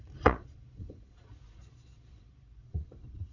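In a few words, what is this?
power tool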